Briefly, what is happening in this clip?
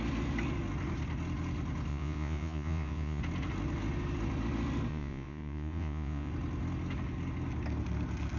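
Propane-fuelled Caterpillar 30 forklift engine running steadily as the forklift is driven.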